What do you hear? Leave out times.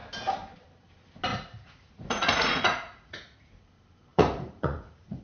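Kitchen cookware clatter: pots, bowls and utensils knocked and handled on a counter.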